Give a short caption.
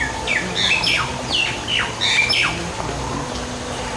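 A bird calling.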